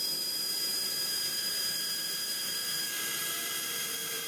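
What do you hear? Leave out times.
Cordless drill boring a hole in wood: two short trigger pulls with the motor's whine rising.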